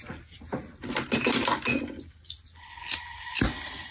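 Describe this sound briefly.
Small metal clinks as tweezers and silver chain links are handled on the soldering block.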